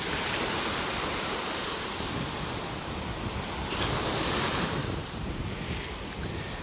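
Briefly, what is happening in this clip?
Sea surf breaking and washing up a sandy beach.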